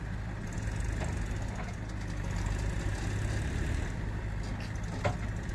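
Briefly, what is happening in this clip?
Diesel engines of a farm tractor and a JCB 3DX backhoe loader running steadily at a constant low pitch while the backhoe digs.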